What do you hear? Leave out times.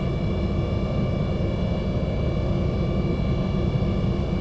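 City bus engine idling while the bus stands still, heard from inside the cabin: a steady low drone with a steady high whine above it.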